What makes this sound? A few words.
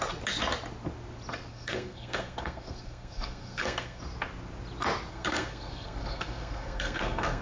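hand tool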